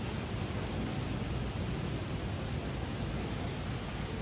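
Heavy rainstorm downpour: a steady hiss of rain with a constant low rumble beneath it.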